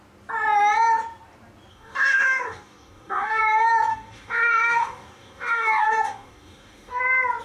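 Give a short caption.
Domestic cat meowing over and over.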